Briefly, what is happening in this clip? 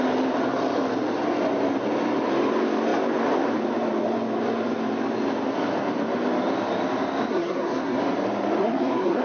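Several BriSCA F1 stock cars' V8 engines racing together as a pack, a loud, steady mass of engine noise that never lets up.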